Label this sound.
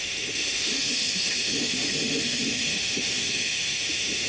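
steam engine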